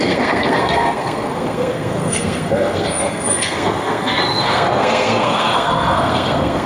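Busy street traffic noise: vehicles running and moving around a minibus station, with people's voices in the background.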